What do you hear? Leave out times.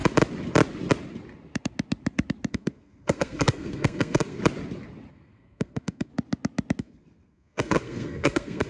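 Norse Rocket firework bursts.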